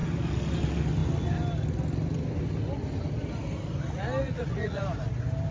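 Steady low rumble of road traffic next to the market, with voices speaking in the background about three and a half seconds in.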